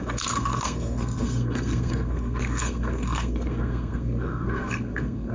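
Close-up crunching bites and chewing of crispy fried food, with the sharpest crunches about half a second in and smaller crunches scattered after, over a steady low hum.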